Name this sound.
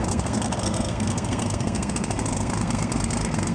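race car engine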